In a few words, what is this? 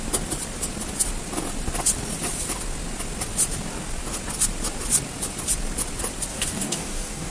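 pen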